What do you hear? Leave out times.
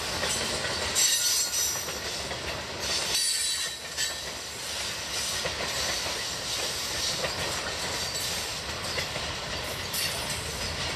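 Freight train cars rolling past: a steady rumble of steel wheels on rail, with clicks at rail joints and, at times, wheel squeal.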